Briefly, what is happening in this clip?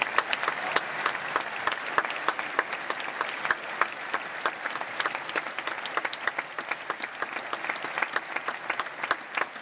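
Concert audience applauding steadily, many hands clapping at once.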